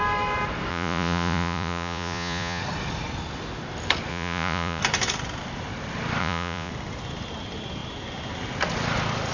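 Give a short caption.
Street traffic: vehicles passing one after another in swells.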